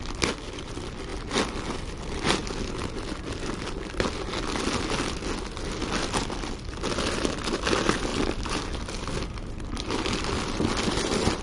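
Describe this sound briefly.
Thin plastic courier mailer bag crinkling and rustling as hands handle and open it, with frequent sharp crackles of the plastic.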